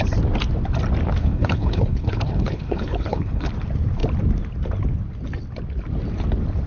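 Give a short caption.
Wind buffeting the kayak-mounted camera microphone as a steady low rumble, with small waves slapping and knocking against the plastic kayak hull.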